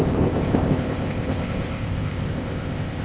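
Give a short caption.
Busy street traffic heard while riding through it: steady engine and wind noise.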